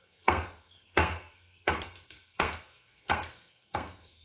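Fingertips pressing into bread dough in an aluminium baking tray, with a sharp knock at each press: six evenly spaced knocks, about one every 0.7 seconds.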